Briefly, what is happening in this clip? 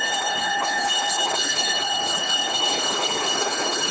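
A diesel switcher locomotive running and rolling slowly along the track, its engine and wheels making a steady rumble. Thin, steady, high metallic ringing tones run over it.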